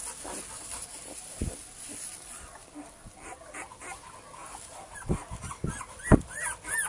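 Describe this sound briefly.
Cane Corso puppies whimpering.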